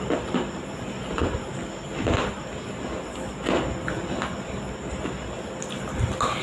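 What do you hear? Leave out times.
Close-up bites and chewing of soft, damp dark clay: irregular small crunches and mouth clicks.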